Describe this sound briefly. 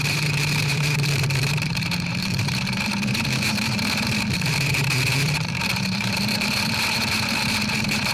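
Snowmobile engine running along a trail, its pitch rising and falling several times as the throttle is opened and eased.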